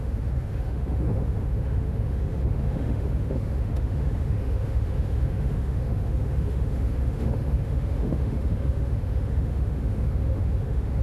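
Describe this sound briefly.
Harbour ferry under way: a steady low engine rumble with a faint hum above it, and wind buffeting the microphone.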